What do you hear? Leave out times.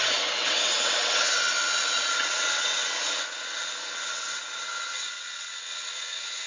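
Craftsman handheld circular saw running.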